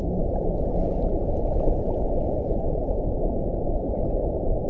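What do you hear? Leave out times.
Underwater recording of a whale.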